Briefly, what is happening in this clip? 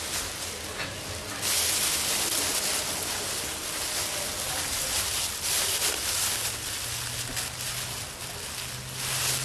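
Clear plastic bag crinkling and rustling as it is handled and opened, in several stretches.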